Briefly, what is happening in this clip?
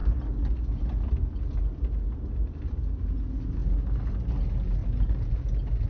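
Vehicle driving slowly over a snowy track, heard from inside the cab: a steady low engine rumble with scattered short clicks and rattles.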